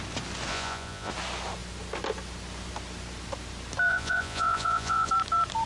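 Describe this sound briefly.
Telephone keypad dialing: about eight quick two-note touch-tone beeps as a number is keyed in, after a couple of sharp clicks.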